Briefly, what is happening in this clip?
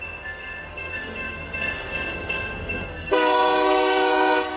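Freight locomotive horn sounding for a grade crossing.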